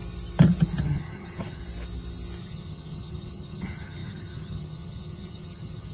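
Steady high-pitched chirring of insects, unbroken throughout. A few dull knocks come about half a second in.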